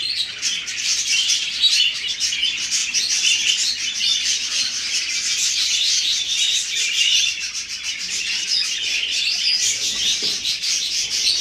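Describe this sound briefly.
Many budgerigars chattering and warbling at once: a dense, continuous, high twittering with no pauses. It is the mating chatter of budgies kept in breeding cages.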